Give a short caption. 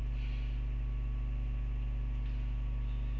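Loud, steady mains hum at 50 Hz with a row of overtones, picked up in a webcam recording.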